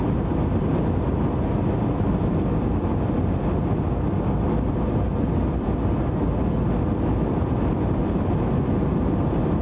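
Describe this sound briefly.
Steady cabin noise of an Airbus A321 descending to land: the jet engines and rushing airflow heard through the fuselage as an even, deep rumble with a faint steady hum.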